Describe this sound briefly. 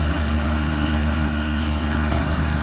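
Kubota ZD326 zero-turn mower's 26 hp three-cylinder Kubota diesel engine running at a steady speed while the mower is driven about.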